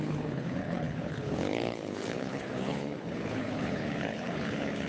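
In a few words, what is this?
motorcycle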